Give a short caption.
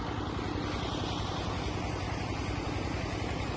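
Stationary diesel engine driving a peanut-shell grinding machine, both running steadily and loudly while dried peanut shells are fed in and ground to dust.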